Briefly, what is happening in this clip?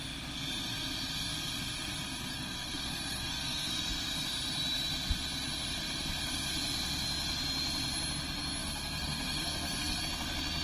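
Bell 206 JetRanger helicopter running on the ground, its Allison 250 turboshaft and main rotor turning steadily.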